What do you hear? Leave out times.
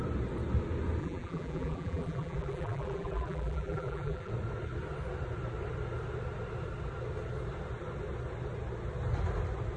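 A subway train running, heard from inside the car: a steady rumble of wheels on the rails, with a faint high tone coming and going.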